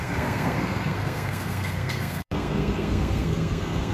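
City street traffic noise, a steady rumble of passing vehicles, with indistinct voices. It drops out for a moment about halfway through.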